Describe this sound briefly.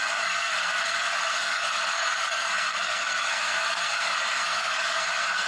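DF64V flat-burr coffee grinder with SSP blind burrs and a slow feed disc grinding a dose of espresso beans: a steady motor whine with the rattle of beans feeding through the burrs.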